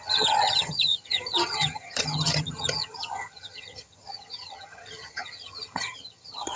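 Chickens clucking and peeping in many short, high, falling chirps, with a few sharp clicks about two seconds in and again near six seconds.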